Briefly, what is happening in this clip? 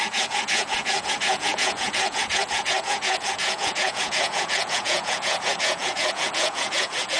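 Parkside garden pruning saw.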